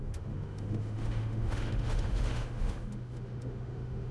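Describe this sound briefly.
Camping car driving: steady engine and road rumble that swells and eases as it accelerates.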